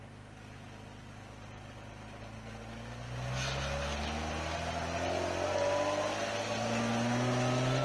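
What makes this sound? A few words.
engine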